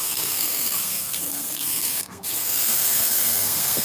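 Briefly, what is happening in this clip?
Aerosol spray-paint can spraying in long hissing bursts broken by short pauses.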